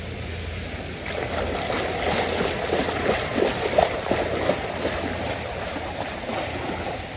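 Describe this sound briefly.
Pool water splashing and churning as a person runs through it waist-deep.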